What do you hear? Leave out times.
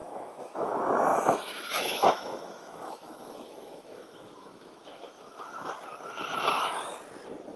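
Electric RC car running over a dirt jump track, its tyres scrabbling on loose dirt as it comes closer and moves away.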